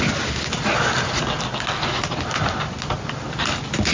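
Scissors and hands working at a taped cardboard box: faint, scattered clicks, taps and scrapes on the cardboard, with a sharper knock near the end.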